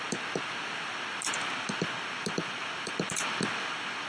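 About a dozen light clicks of a computer pointing device's button, several coming in quick pairs, as images are selected and dragged on screen. A steady faint hiss lies underneath.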